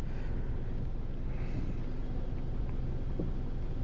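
2016 Hyundai Elantra 2.0 GDI engine idling with a steady low hum. About three and a half seconds in, a faint click from the rear of the car: the evap canister close valve, normally open, shutting to seal the evaporative system for the scan tool's leak test.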